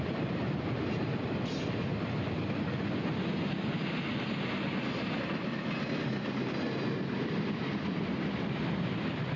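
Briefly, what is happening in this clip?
A freight train's cars rolling past at close range: a steady rumble of wheels on rail with clickety-clack from the rail joints.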